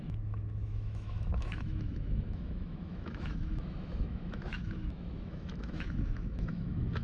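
Shimano Stradic SW spinning reel being cranked and the rod jerked to work a metal jig, giving short, scattered clicks and swishes over a steady low wind rumble on the microphone.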